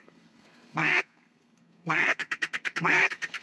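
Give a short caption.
Mallard duck call blown close by, working ducks that are in range. It gives loud hen-mallard quacks: single drawn-out quacks mixed with fast runs of short chattering notes, with brief pauses between sequences.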